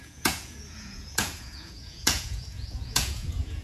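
A hand blade chopping into wood at the base of a bamboo clump: four sharp strikes, evenly spaced about a second apart.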